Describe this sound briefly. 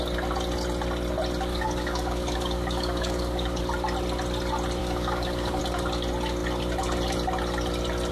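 Aquarium water trickling and bubbling steadily, over a constant hum from the tank's equipment.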